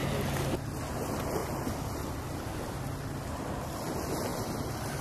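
Steady rushing noise of wind and waves, with wind buffeting the microphone.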